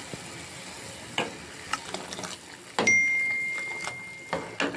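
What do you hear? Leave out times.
A metal ladle stirring boiling kahwa in an aluminium saucepan, scraping and clinking against the pan in irregular bursts over the bubbling of the liquid.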